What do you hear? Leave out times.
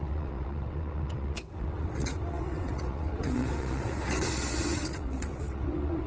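Shinko Electric push-button ticket vending machine taking in a 1000-yen note.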